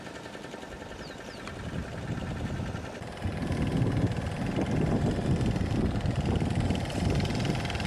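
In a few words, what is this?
engine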